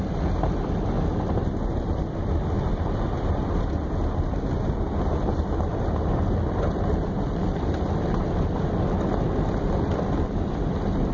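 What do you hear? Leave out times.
Steady wind rush and road noise in a moving car.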